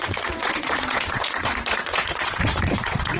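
Small group of people applauding, with a steady patter of hand claps.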